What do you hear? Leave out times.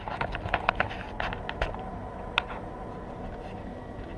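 Handling noise from a camera being moved and set down on a wooden floor.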